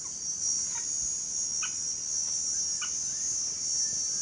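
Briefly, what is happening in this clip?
Steady, high-pitched drone of an insect chorus from the forest, with scattered short bird chirps throughout.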